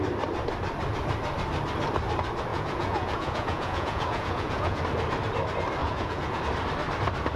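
10.25-inch gauge miniature railway carriages running along the track, heard from on board: a steady rumble of wheels on rails with rapid, irregular clicking.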